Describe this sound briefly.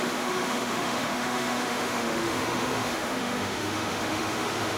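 Gas engine of a two-stage snowblower running steadily under load as its auger chews through deep snow and the chute throws it out.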